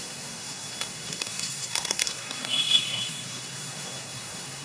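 A newborn long-tailed macaque gives a short, high-pitched squeal about two and a half seconds in, just after a few sharp clicks and scuffles. A steady low hum runs underneath.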